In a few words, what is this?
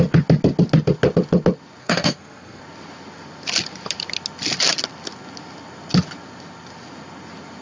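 ink pad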